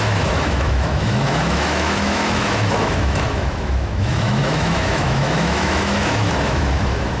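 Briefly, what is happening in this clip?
Buick Electra V8 running through its Flowtech exhaust.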